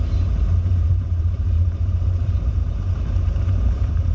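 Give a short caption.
Cessna 172's piston engine and propeller heard from inside the cabin, a loud, steady low drone while the aircraft rolls along the ground.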